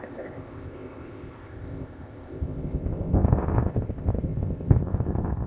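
Wind buffeting the microphone on a moving motorised two-wheeler, over low engine and road noise; the wind grows louder about halfway through.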